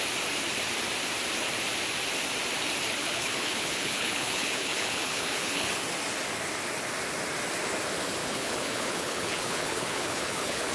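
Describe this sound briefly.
Heavy rain pouring steadily, a dense even hiss.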